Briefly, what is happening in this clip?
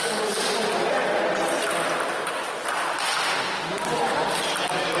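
Table tennis balls clicking off bats and tables in rallies at several tables, with people talking in the background.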